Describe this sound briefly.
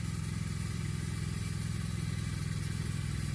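Ferrari 95RS tractor's Lombardini 40 hp engine running steadily while driving a PTO-driven rotary slasher cutting grass, with a loud rushing whir from the mower over the engine note.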